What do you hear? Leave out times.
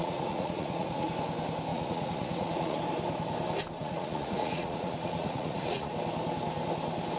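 Sandbacken stationary engine running steadily, with a few sharp ticks standing out over its sound.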